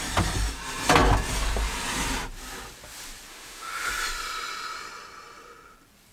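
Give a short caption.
Assorted knocks, bumps and rustling of things being handled.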